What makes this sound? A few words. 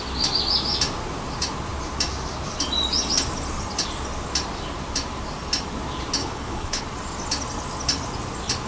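ticking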